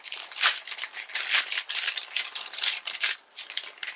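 Plastic poly mailer bag crinkling as hands pull its sealed top open: irregular crackles, loudest about half a second in.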